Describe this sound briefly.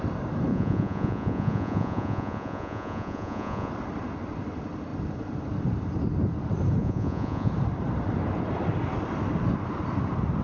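Road traffic passing close by, cars and a heavy truck among them: a continuous rush of engines and tyres that swells and eases.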